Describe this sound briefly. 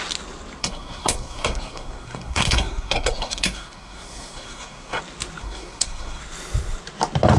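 Hand tools and metal engine parts clinking and knocking as a moped engine's ignition is taken apart: scattered sharp clicks.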